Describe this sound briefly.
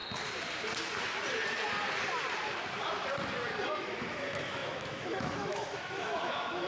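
A basketball bouncing on a hardwood gym court amid the voices and calls of players and onlookers, in a large echoing hall.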